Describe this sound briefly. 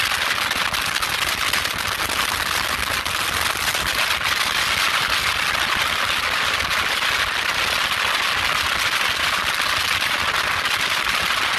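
Motorboat running at high speed: a steady engine drone under an unbroken rushing noise.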